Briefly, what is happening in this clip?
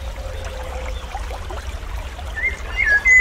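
Outdoor nature ambience.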